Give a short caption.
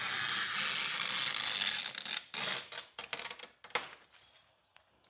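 Ratchet wrench tightening the nuts on the strut towers.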